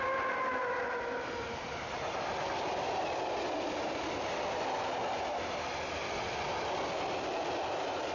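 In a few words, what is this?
freight train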